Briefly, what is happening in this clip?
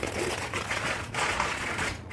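Clear plastic bags packed with small LEGO bricks being handled and set down, the plastic crinkling and the bricks rattling and clicking inside, in irregular bursts with short pauses.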